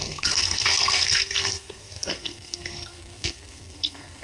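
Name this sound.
water splashing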